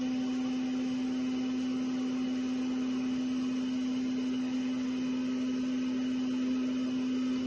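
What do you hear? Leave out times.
Magic Bullet Mini Juicer MBJ50100AK, a small centrifugal juicer, running with a steady motor hum.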